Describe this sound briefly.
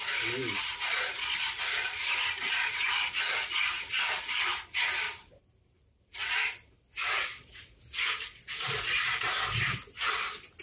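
A cow being milked by hand.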